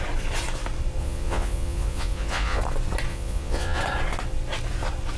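A picture book's page being turned and handled: soft paper rustles and a few light taps, over a faint steady hum.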